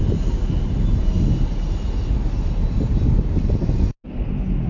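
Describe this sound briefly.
Diesel engine of a large intercity coach bus running as it moves off at close range, a loud steady low rumble.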